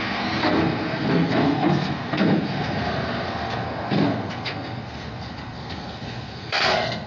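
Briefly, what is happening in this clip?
Knocks and bangs of a metal hand truck being handled at the back of a U-Haul box truck.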